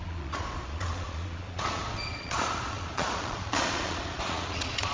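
Badminton rally: rackets striking the shuttlecock with sharp hits, two of them about half a second apart roughly three seconds in, among the scuffs of players' shoes on the court, echoing in a large hall.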